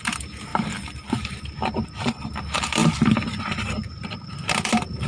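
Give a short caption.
Irregular clicks, scrapes and knocks as coconut rhinoceros beetles are pressed and crushed by hand against the bottom of a plastic bucket trap, hard beetle shells and knuckles striking the plastic.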